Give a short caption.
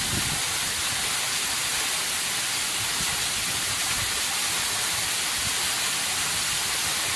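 Waterfall pouring down a steep andesite rock face and splashing into a pool, heard close up as a steady hiss of falling water and spray, with irregular low thumps here and there.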